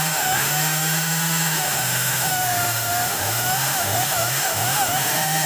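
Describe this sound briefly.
Petrol chainsaw cutting into a large tree trunk.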